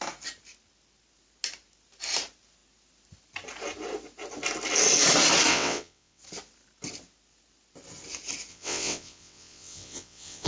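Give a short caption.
Handling noises on a wooden workbench: paper and plastic packaging rustling and crinkling, with light knocks as parts and wires are picked up and set down.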